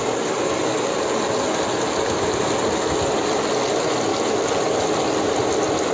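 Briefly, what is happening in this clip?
Creamy chicken-and-mushroom sauce simmering in a frying pan on an induction cooker: a steady hiss with a few faint small pops.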